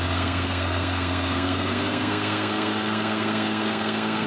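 Car engine running just above idle with the throttle opened slightly, its pitch rising a little about two seconds in. The engine is being revved during an exhaust back-pressure test that shows the catalytic converter is not restricted.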